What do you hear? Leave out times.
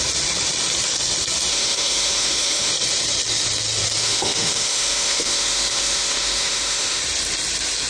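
Chicken fried rice mixture of vegetables, chicken and egg frying in a pan: a steady sizzle as it is stirred.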